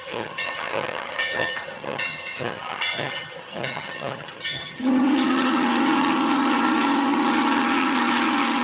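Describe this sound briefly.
Steam locomotive.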